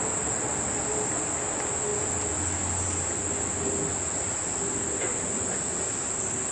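A steady, high-pitched insect chorus, the continuous trill of crickets.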